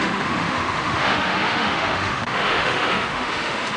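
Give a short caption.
Sport-fishing boat's engine running steadily under the open-air deck sound.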